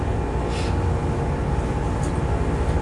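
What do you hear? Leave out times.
Inside the driver's cab of an ICE TD diesel multiple unit on the move.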